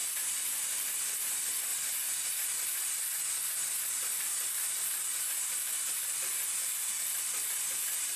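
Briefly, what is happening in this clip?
Automatic industrial sewing machine running continuously as it stitches through a thick stack of cotton buffing-wheel cloth: a steady, even running noise with a strong hiss.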